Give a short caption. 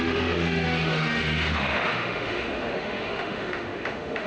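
XL Power Specter 700 RC helicopter flying, its rotor and drive making a pitched hum that rises and falls several times as it comes down.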